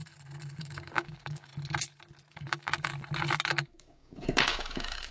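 Metal parts of a Numeric Racing short shifter clicking and clinking as it is handled and worked by hand, over a low steady hum that stops about three and a half seconds in. A short rustle follows near the end.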